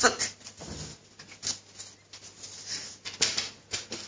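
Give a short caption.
A pet parrot rolling and scuffling on its back in loose litter on a cage top, grabbing at hanging toys: irregular rustling, scratching and clicking.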